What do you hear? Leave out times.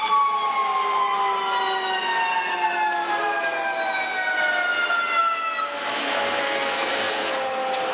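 Fire engine siren heard from inside the cab, a long pitched wail winding slowly down throughout.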